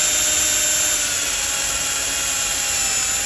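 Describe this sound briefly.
Electric drill running at slow speed, turning a Time-Sert counterbore cutter into the face of a Subaru EJ25 aluminium engine block. A steady motor whine that dips and recovers slightly in pitch a couple of times as the cutter works under light pressure.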